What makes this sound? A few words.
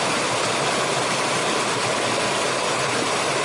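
waterfall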